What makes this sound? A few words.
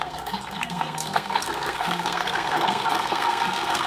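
deep frying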